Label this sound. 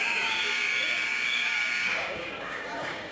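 buzzer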